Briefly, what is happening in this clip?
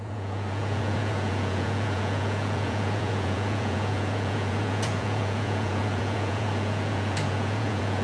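A button click on a cooker hood's control panel.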